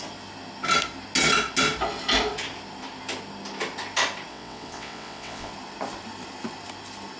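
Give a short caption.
Frying pan and metal kitchenware clattering on a gas hob.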